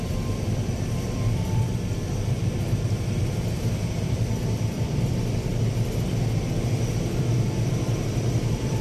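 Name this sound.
car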